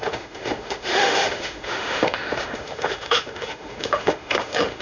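Cardboard packaging tube and a rolled paper canvas being handled on a wooden floor: rubbing and sliding, then several short knocks and clicks in the second half, the loudest near the end.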